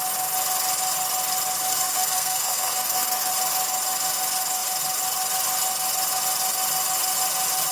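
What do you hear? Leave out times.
Film projector running: an even mechanical whir with a constant high whine over it.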